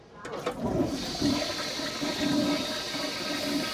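A toilet flushing: a brief click, then from about a second in a loud, steady rush of water.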